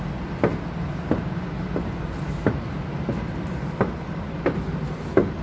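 Footsteps of a person walking at an even pace, about three steps every two seconds, over a steady low hum.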